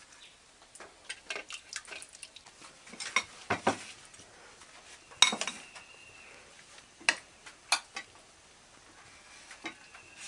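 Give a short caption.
Kitchen utensils knocking and clinking against pots and dishes in a string of separate sharp strikes, as food is handled.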